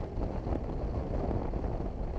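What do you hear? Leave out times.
Steady wind noise buffeting the microphone of a camera on a motorcycle cruising at road speed, mixed with the motorcycle's engine and tyre noise.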